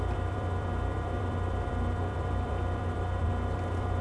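Steady electrical mains hum with a faint hiss under it, and one light tap about three and a half seconds in.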